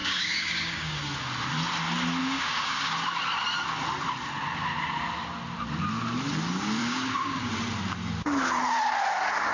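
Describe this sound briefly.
Rear-wheel-drive BMW 3 Series cars drifting through tight corners, the engines revving up and down with each slide while the tyres squeal.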